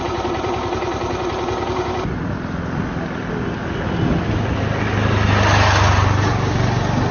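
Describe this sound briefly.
Street traffic.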